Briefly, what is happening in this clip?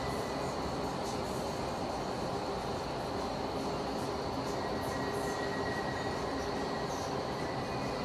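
Indoor skydiving wind tunnel's fans driving the vertical airflow: a steady, loud rush of air.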